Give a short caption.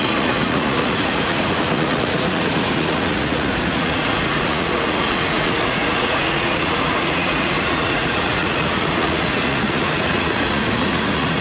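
Freight train cars rolling past close by: a loud, steady rumble and clatter of steel wheels on the rails, with no locomotive heard.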